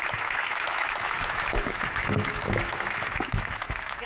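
Audience applauding: a fairly faint, dense patter of many hands clapping, with a few louder single claps standing out.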